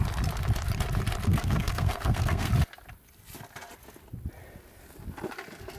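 Dry soil and pebbles rattling and hissing through a metal mesh sieve as it is shaken, a dense gritty clatter that stops abruptly about three seconds in. Faint scattered scrapes and ticks of soil follow.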